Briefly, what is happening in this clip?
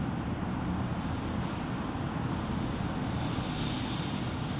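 A steady low rumble of background noise, even throughout with no distinct events.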